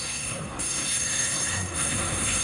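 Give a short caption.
Railroad car wheels squealing against the rails as a train rolls by.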